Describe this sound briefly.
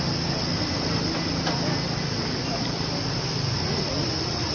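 Steady, high-pitched chirring of night insects, with a faint low hum beneath it.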